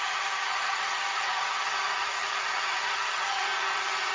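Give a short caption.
Ridgid compact trim router running with a flush-trim bit, trimming the overhanging Formica laminate flush with the MDF edge: a steady high motor whine that dips slightly in pitch as it takes the cut.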